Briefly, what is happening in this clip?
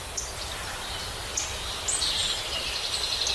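Birds chirping and calling over a shrill outdoor background that swells and fades, with four sharp clicks or taps scattered through it.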